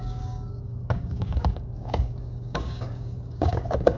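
Wooden spatula knocking and scraping irregularly in a nonstick frying pan as a pat of butter melts and sizzles faintly, with a cluster of quick knocks near the end.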